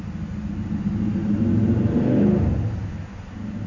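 A low rumble that swells, peaks about two and a half seconds in, then fades away.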